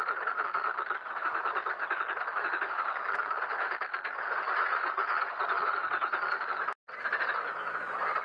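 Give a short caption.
A dense breeding chorus of many black-spotted pond frogs croaking together, with calls overlapping into a continuous din.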